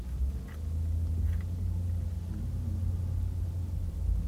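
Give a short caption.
Low, steady rumble of a vehicle driving, heard from inside the cabin, with a few light knocks and rattles.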